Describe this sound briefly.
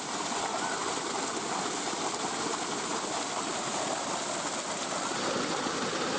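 A strong jet of water gushing steadily from a pipe outlet and splashing onto the ground, running without a break.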